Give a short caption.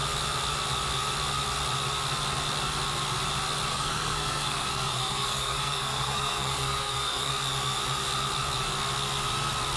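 Multirotor drone's electric motors and propellers whining steadily, heard loud and close from on board as it climbs.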